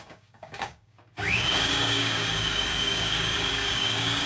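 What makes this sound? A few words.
food processor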